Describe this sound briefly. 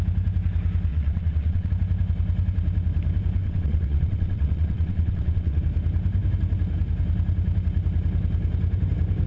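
ATV engine running with a steady low drone while the quad rides over a rough dirt trail.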